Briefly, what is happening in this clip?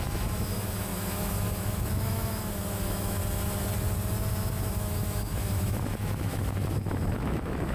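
DJI Phantom quadcopter's four rotors and motors running steadily in flight, a loud steady buzz with a low hum, picked up by the drone's own onboard camera.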